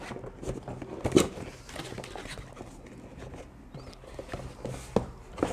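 Cardboard headset box being opened and handled by hand: irregular rustles, scrapes and light clicks of cardboard and packaging, with a couple of sharper knocks, one about one and a half seconds in and one near the end.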